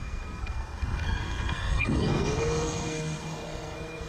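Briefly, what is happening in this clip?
Electric brushless motor and propeller of an E-flite Air Tractor RC plane whining higher as it throttles up for takeoff.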